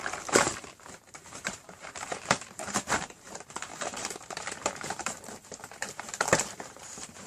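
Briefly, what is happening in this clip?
Packaging crinkling and tearing in irregular bursts as a cardboard advent calendar door is torn open and the small bath fizzer inside is handled and unwrapped.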